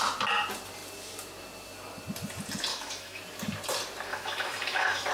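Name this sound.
can pouring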